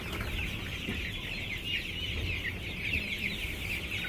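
A flock of four-week-old chicks peeping continuously, many short, high, falling chirps overlapping.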